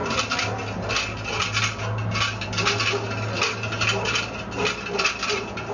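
Rapid, irregular metallic clinking and jingling, many small strikes a second, over a steady low hum.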